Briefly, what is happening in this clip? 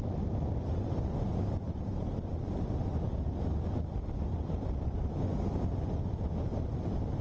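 Steady wind noise rumbling on the microphone of a camera riding on a moving motorcycle, with the bike's running and road noise mixed in.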